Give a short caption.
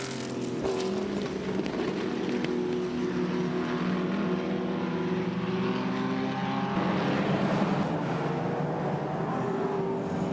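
Historic racing touring cars passing one after another at full race pace. Their engines rev up through the gears and drop in pitch on lifts and downshifts, with several engine notes often overlapping.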